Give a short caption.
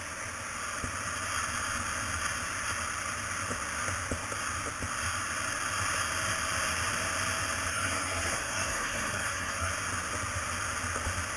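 Motorcycle running steadily while riding over a gravel road, with a low engine rumble under a broad rush of wind and road noise.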